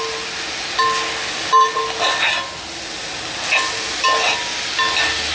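A utensil turning frying meat, carrots and onions in a cast-iron pot, with a steady sizzle and a few scrapes. A steady mid-pitched tone keeps sounding in short spells of under a second.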